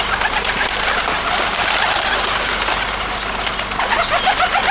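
A flock of birds chirping and calling together: many short, quick rising notes overlapping, with a run of louder rising calls near the end.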